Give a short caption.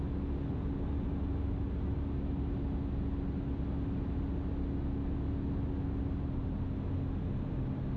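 Ikarus C42 light aircraft's engine and propeller droning steadily, heard inside the cockpit on final approach.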